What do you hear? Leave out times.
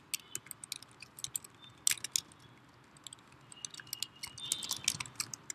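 Typing on a computer keyboard: quick runs of keystroke clicks with short pauses between them.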